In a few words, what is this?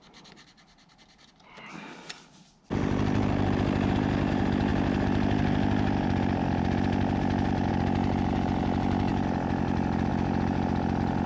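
chainsaw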